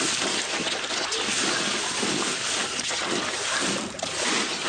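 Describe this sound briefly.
Garden hose nozzle shooting a jet of water up out of a plastic paddling pool, a steady hiss of spray, with a dog splashing in the water and biting at the jet, making irregular splashes and slaps.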